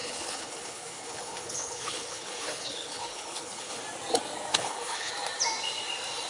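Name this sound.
forest ambience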